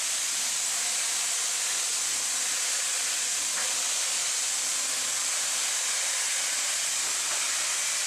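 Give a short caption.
Steady loud hiss of escaping steam from a rebuilt Bulleid Battle of Britain class steam locomotive and its train pulling away.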